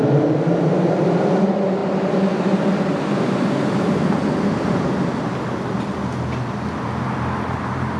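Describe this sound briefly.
Audi A6 4B's reworked 2.8-litre 30-valve V6 running through a full 3-inch stainless exhaust with headers and race catalytic converters.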